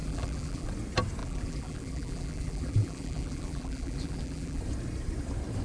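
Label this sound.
outboard motor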